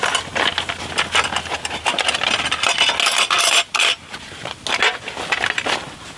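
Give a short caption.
Camp cooking kit being handled and unpacked: a metal pan and plate clink, clatter and scrape, and canvas bags rustle, in a string of short irregular knocks.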